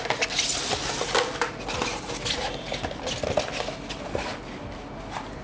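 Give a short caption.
Large rolled paper poster being handled and unrolled.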